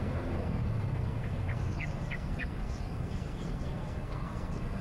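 Outdoor dusk ambience: a steady low rumble under birds chirping, with a quick run of four short, sharp chirps about one and a half to three seconds in and fainter high chirps throughout.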